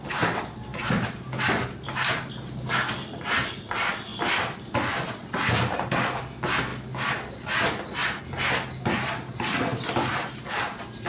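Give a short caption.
Hand-held pad rubbing back and forth over adhesive wood-grain vinyl film, pressing it down onto a cabinet top.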